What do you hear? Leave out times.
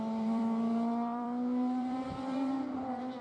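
A race car's engine accelerating hard and changing up through the gears.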